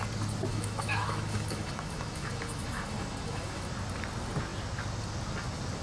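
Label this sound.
dog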